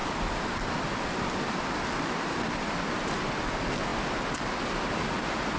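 Steady rushing outdoor background noise with a deep rumble, like wind on the microphone, and a few faint clicks scattered through it.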